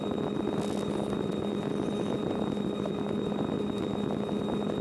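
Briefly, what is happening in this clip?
Steady cabin noise of a small helicopter in cruising flight: an even engine and rotor drone with a thin high whine over it.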